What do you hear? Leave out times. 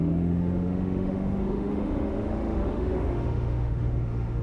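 Austin-Healey 100M's 2.6-litre four-cylinder engine pulling hard.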